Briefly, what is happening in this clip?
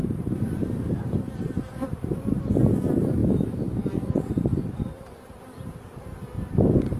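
A mass of honey bees buzzing around an open hive frame, a steady hum throughout.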